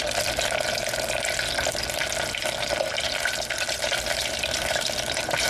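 Hot oil sizzling steadily around a single battered jalapeño popper ball deep-frying in a pot, with many small crackles and pops. The sizzle is the sign that the oil is up to frying temperature.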